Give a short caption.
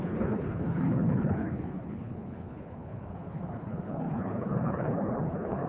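Yak-130 jet trainer's twin turbofan engines loud in a low display pass.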